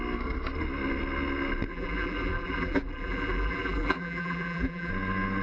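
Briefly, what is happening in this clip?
Yamaha DT50M's 50 cc two-stroke single-cylinder engine running at cruising speed on the move.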